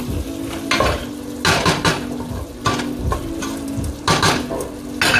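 Wooden spatula stirring and scraping vegetables sautéing in oil in a pot, with a sizzle and a few louder scrapes and knocks against the pot, over a steady low hum.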